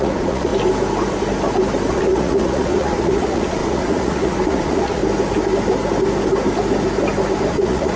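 Steady bubbling and gurgling of air-driven aquarium sponge filters, with a faint steady hum beneath.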